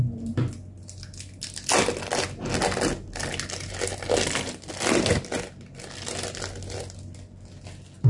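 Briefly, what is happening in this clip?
Thin plastic film crinkling and tearing in irregular bursts as it is peeled off slices of sandwich cheese.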